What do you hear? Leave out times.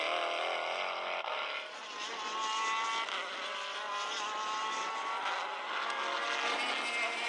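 GT1 and GT2 race cars' engines running hard as the cars pass, the engine note rising and falling in pitch several times over a steady rush of noise.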